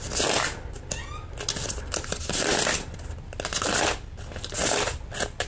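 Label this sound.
banknotes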